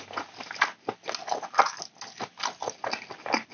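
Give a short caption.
Close-miked chewing and biting of battered fried squid (ojingeo-twigim).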